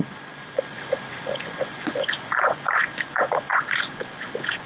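A Reece growl bass run through Ableton Live's Vocoder plays back as a chopped, rhythmic string of short, wet, vowel-like growl bursts, several a second, starting about half a second in.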